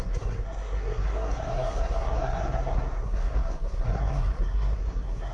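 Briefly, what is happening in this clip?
Cab noise of an electric-converted Puch Pinzgauer rolling downhill in fourth gear: a steady low rumble from the road, with a faint gear whine from the transmission that drifts in pitch. The electric motor itself is almost silent.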